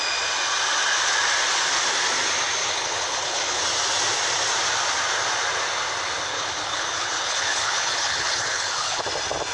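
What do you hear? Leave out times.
EN61 electric multiple unit running past along the platform. Its running noise swells as it draws level and fades as it pulls away.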